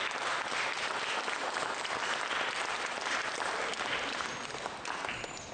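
Audience applauding, a steady dense clapping that dies away over the last second or so.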